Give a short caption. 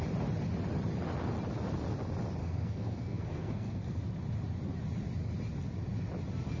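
Passenger train running at speed, a loud, steady low rumble of wheels and carriage, heard from inside the carriage.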